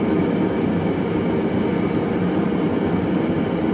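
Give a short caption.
Farrier's forge running with a steady, unbroken roar.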